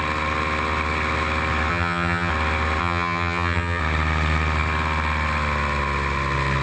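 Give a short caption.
Paramotor engine and propeller running in flight.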